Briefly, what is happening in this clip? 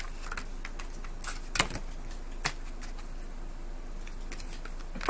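Tarot cards being shuffled and handled in the hands: soft scattered card clicks and slides.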